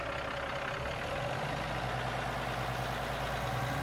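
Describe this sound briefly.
Kenworth T660 truck's diesel engine idling with the hood open.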